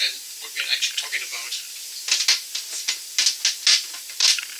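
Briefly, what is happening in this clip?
Snap-on plastic lid being pried off a 5-gallon plastic fermenting bucket with a lid tool: a run of sharp, irregular plastic clicks and snaps as the lid's locking rim comes free.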